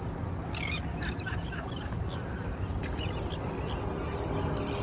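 Scattered short animal calls, squawks or barks, over a steady low background rumble.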